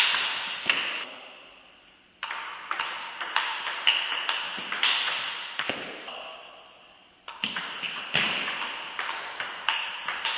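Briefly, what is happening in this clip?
Table tennis rallies: the ball clicking back and forth off bats and table at a quick even pace, each hit ringing in the large hall. Several rallies follow one another, each breaking off and starting abruptly.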